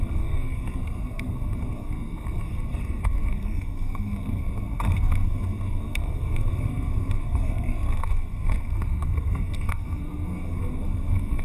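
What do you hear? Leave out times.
Subaru Impreza GT's turbocharged flat-four, heard from inside the cabin, revving up through the gears and dropping back again and again during a flat-out run. Heavy low road rumble runs under it, with a few sharp knocks.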